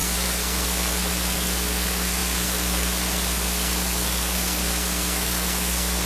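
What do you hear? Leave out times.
Steady electrical hiss with a low mains hum, unchanging throughout, and no other sound.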